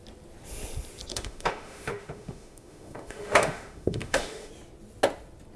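Scattered clicks and knocks of a power cord and its plug being handled and fitted into the socket on the back of a red light therapy panel, the loudest knock about three seconds in.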